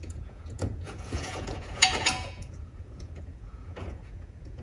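Small clicks and rubbing as blue insulated crimp connectors and thin wires are handled and pushed together by hand, with a sharper double plastic click about two seconds in.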